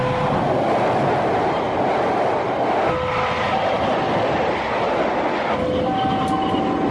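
KAI CC206 diesel-electric locomotive hauling a passenger train past at speed: a loud, steady rush of engine and wheels on rail, with a few short steady tones ringing over it.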